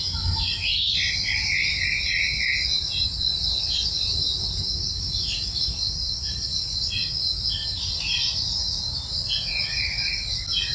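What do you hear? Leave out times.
Steady high insect chorus droning without a break.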